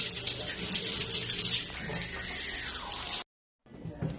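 Tap water running into a bathroom sink as hands are rubbed and rinsed under the stream; the sound stops abruptly about three and a half seconds in.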